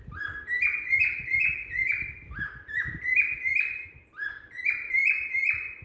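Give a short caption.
Grey cockatiel calling.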